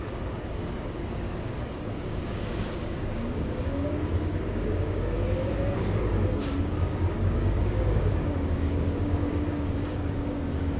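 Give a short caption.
Scania K230UB city bus heard from inside the saloon: its diesel engine and driveline drone over a steady low rumble.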